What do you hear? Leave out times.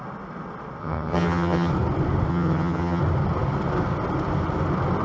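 Steady car noise.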